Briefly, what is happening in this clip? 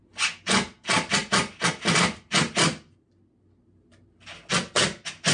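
Cordless impact driver driving wood screws into two stacked boards.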